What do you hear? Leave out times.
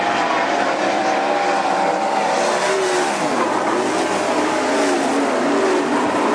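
Several 410 sprint cars' V8 engines racing together on a dirt oval, their pitch rising and falling continuously, with sharp drops a few times.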